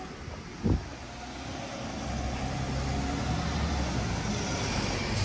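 Street traffic: a vehicle engine running with a low, steady hum that grows louder from about two seconds in. A short, sharp thud about half a second in is the loudest sound.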